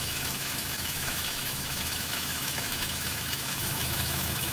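Risotto cooking in a pot on the stove, giving a faint, steady sizzle with a low hum underneath.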